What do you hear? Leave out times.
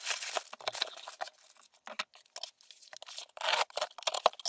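Crinkled brown kraft packing paper rustling and crackling as it is pulled out of a cardboard shipping box by hand, in irregular handfuls with short lulls.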